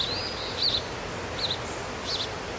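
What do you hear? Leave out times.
House sparrow chirping.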